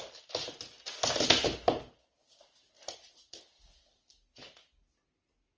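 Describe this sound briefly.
Handling of a plastic animal box with a grid lid.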